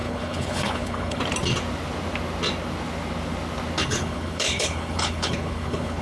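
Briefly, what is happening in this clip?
Scattered light clicks and knocks from handling a clothes iron and garments on an ironing board, about a dozen, irregularly spaced, over a steady low hum.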